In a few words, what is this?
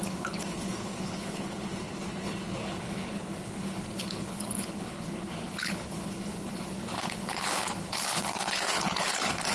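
slate pencils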